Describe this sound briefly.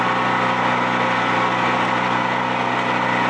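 Champion C46540 portable generator's single-cylinder four-stroke engine running steadily just after a tune-up with a new spark plug, fresh oil and a cleaned, oiled foam air filter.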